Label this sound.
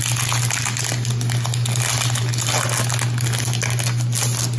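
foil wrapper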